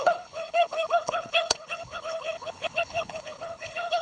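A high-pitched voice whooping over and over in quick short hoots, about four or five a second, each note rising and falling. A sharp click sounds partway through.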